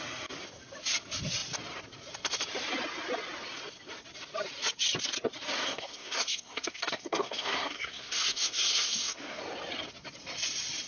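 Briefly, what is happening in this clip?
Oxy-fuel cutting torch working on a steel truck chassis rail: irregular bursts of hissing with sharp cracks and pops scattered through.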